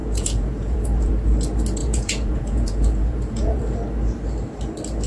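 Scattered light clicks and ticks of small plastic parts being handled: the earbuds and cable of a Bluetooth headset turned over and untangled in the hands, over a low steady hum.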